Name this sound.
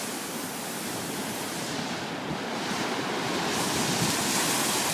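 ocean waves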